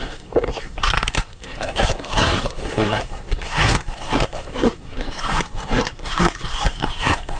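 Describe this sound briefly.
Refrozen foam ice crunching and crackling as it is chewed close to the microphone: a dense, continuous run of small crackles and scrapes.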